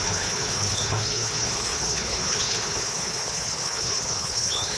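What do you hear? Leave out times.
Insects singing in a steady, unbroken high-pitched chorus, over a low background rumble.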